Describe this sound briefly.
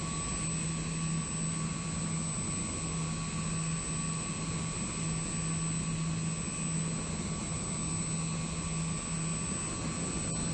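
Steady drone of a radio-controlled model plane's electric motors and propellers, picked up by its onboard camera, over a constant rush of wind. The pitch steps slightly a couple of times.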